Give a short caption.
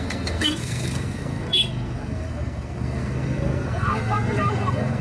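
A crowd of people talking and calling out over each other as a heavy load is carried by hand.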